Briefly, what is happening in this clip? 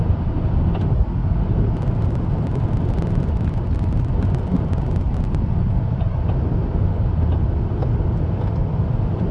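Snow-plow truck driving over snow, a steady low rumble of engine and road noise heard from inside the cab.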